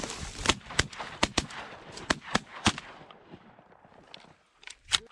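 A volley of shotgun blasts from several duck hunters firing at passing mallards: about seven shots in quick, uneven succession over the first three seconds, then a pause and a couple more near the end.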